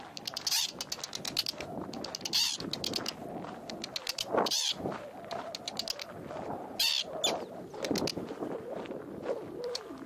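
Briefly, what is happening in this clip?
Arctic terns giving harsh, rapid chattering alarm calls overhead, broken several times by drawn-out screeches, as they dive-bomb an intruder at their nesting colony.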